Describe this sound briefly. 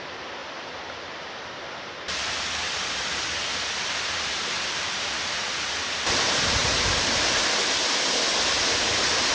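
Rushing water of a rocky mountain stream and waterfall, a steady hiss with no distinct events.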